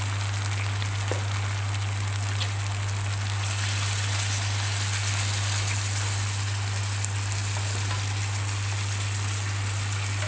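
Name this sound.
frying food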